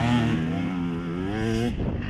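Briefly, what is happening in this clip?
Enduro motorcycle engine being ridden hard on a dirt track, its pitch repeatedly rising and falling as the rider opens and closes the throttle through the turns.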